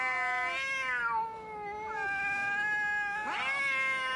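Two domestic cats in a territorial standoff, trading long, drawn-out yowls that bend slowly in pitch. The calls follow one another almost without a break and sometimes overlap.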